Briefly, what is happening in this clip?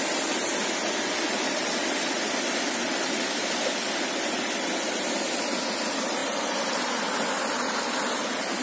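Small waterfall and cascading mountain creek rushing and splashing over rock slabs, a loud, steady sound of falling water.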